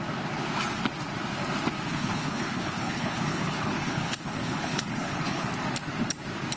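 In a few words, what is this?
cleaver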